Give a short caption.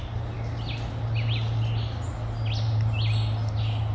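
A chorus of small animals chirping.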